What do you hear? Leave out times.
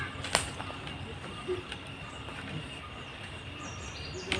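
Scattered light knocks and clicks of wooden poles being handled and fitted into a stick-built camp chair frame.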